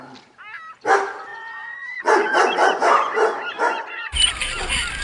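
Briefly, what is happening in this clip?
A dog barking in quick yelps, with short high whines between the barks.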